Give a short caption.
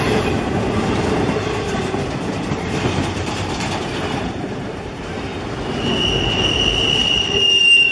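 Intermodal freight train's well cars rolling past close by: a steady, loud rumble of steel wheels on rail.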